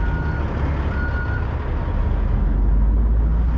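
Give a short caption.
Heavy diesel engines running.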